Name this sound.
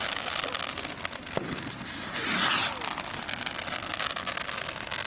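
fireworks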